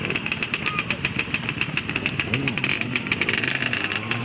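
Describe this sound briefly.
Several off-road dirt-bike engines revving hard, their pitch rising and falling over and over as the bikes struggle through deep mud.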